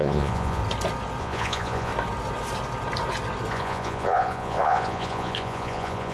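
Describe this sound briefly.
A pit bull mix chewing, licking and smacking on raw pork skin: wet, irregular mouth noises, with a few louder bursts of gnawing and smacking spread through the stretch.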